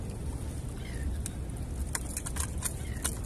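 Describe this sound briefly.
Steady low wind rumble on the microphone at the water's edge.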